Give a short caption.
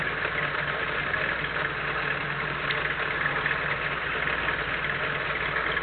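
Steady background of car engines idling, with faint voices mixed in.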